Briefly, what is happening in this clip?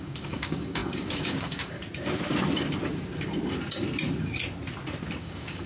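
Several sharp metallic clicks and clinks at irregular intervals.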